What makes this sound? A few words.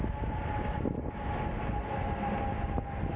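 siren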